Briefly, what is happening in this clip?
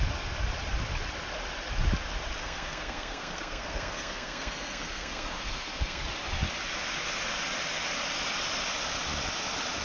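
Stream water running over rocks below a concrete dam, a steady rushing wash.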